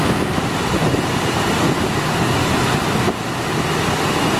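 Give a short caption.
Steady rush of air around a Schweizer 2-33 training glider's cockpit in engineless flight, heard as loud wind noise on the microphone.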